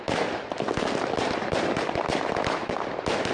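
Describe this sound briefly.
Many fireworks and firecrackers going off at once: a dense, irregular barrage of sharp bangs over constant crackling, with no let-up.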